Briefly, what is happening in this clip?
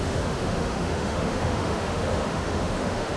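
Mountain stream rushing over boulder rapids into a pool: a steady, unbroken rush of water.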